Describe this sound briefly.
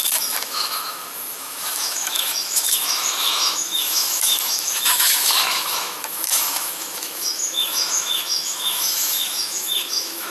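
Songbirds singing in repeated short phrases of high chirping notes over a steady outdoor background. Four sharp clicks stand out, the loudest sounds.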